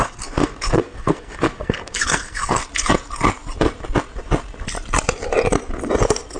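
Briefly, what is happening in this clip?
Hard clear ice cubes being bitten and crunched close to a lapel microphone: a steady stream of sharp cracks and crunches.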